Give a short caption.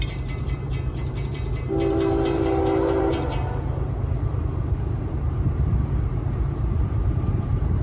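Florida East Coast GE ES44C4 diesel locomotive sounding its horn in the grade-crossing pattern: long, long, short, long. Its rumble grows louder as it approaches.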